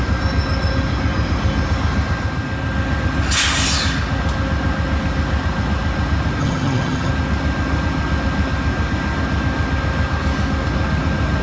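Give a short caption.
VIA Rail Canada GE P42DC diesel locomotive idling steadily at a standstill.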